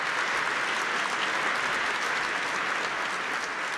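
Audience applauding steadily, the clapping starting to fade near the end.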